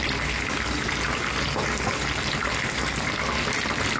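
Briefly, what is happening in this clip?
Flour-coated chicken thighs deep-frying in hot oil, a steady sizzle with many small crackles and pops.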